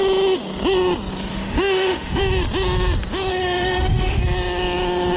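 Radio-controlled car's motor revving in short, quick throttle bursts, each rising fast to the same high pitch and dropping back, then held at that pitch for about two seconds towards the end.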